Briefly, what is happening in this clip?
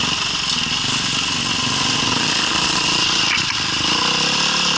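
Off-road vehicle engine running under way, its pitch rising and falling as the throttle comes on and off.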